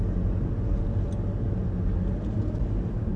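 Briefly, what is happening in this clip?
Steady engine and road drone of a car on a wet highway.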